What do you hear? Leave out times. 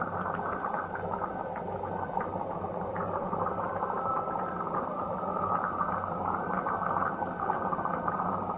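A pot of thin vegetable curry boiling hard: steady bubbling with many small pops and crackles.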